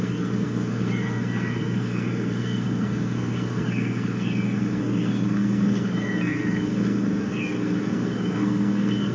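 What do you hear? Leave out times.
Birds chirping and calling repeatedly with short, high whistled notes, over a steady low hum.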